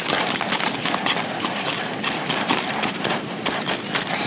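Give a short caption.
Long-handled narrow-bladed digging spade striking and cutting into hard, dry soil around the base of a tall grafted mango sapling.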